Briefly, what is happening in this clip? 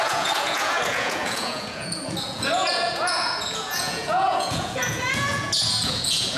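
Basketball bouncing on a hardwood gym floor during live play, among players' and spectators' voices and shouts, echoing in the hall.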